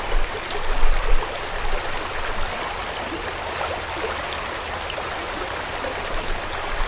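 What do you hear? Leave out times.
Shallow mountain stream rushing over a rocky bed, a steady splashing hiss.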